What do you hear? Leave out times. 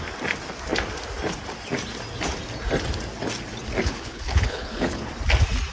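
Walking footsteps on a hard paved lane, a steady run of short taps.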